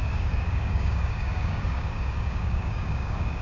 Plänterwald, Berlin, Deutschland - rusty ferris wheel, industrial soundscape, a ship
the rusty ferris wheel starts moving and sqeaking in the wind, sounds from the loading of ships at the nearby power station
(SD702, DPA4060)